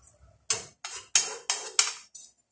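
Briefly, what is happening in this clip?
Slotted spatula scraping and knocking against a frying pan as chunks of potato and chicken are stirred.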